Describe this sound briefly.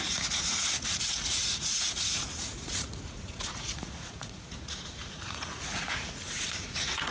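Paper pages of a handmade junk journal rustling as they are turned, lifted and unfolded by hand, in irregular bursts of rustle with the odd sharp tick of a page edge.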